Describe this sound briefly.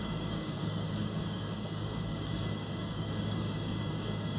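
Ultrasonic cleaning bath and small water-circulation pump running.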